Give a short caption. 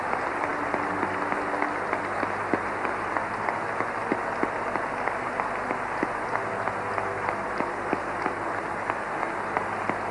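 Congregation applauding: many hands clapping in a dense, steady patter, with single sharper claps standing out.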